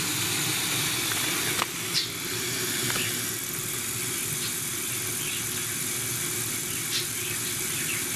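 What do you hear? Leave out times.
Electric drive motors and plastic gear trains of a Lego Technic tracked robot running steadily, a hissing whir with scattered small clicks from the gearing and tracks. It starts abruptly.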